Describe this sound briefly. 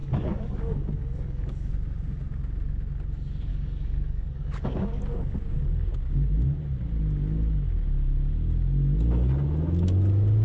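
Peugeot 205 XS's 1.4-litre carburetted four-cylinder engine heard from inside the cabin.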